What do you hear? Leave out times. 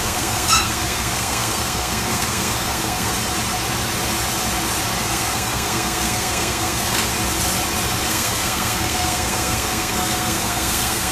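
Diesel railcar heard from inside, its engine running with a steady low rumble and a constant hum that keeps the same pitch throughout.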